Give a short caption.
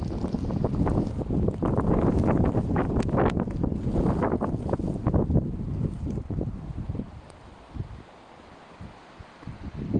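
Wind of a heavy snowstorm buffeting a phone's microphone in gusts.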